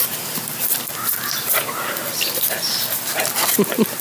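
A dog biting and chewing a frozen ice pop instead of licking it: scattered faint crunches and mouth smacks. A person's voice and laughter come in near the end.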